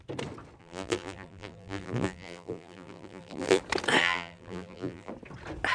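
Irregular clicks and knocks of fishing gear being handled in a small aluminium boat, with a short rush of noise about three and a half seconds in and another near the end.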